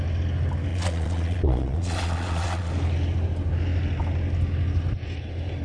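Wind rumbling on the microphone, with one loud thump about one and a half seconds in and, just after, a short hissing splash as a cast net lands on the water.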